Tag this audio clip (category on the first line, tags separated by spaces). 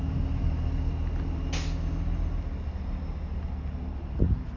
Sound effects > Vehicles
brake Bus driving